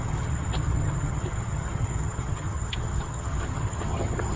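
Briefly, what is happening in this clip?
Crickets trilling steadily at one high pitch.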